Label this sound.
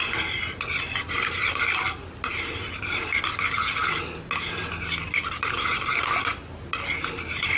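spoon stirring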